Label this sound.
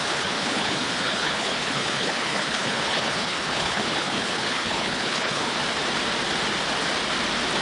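rain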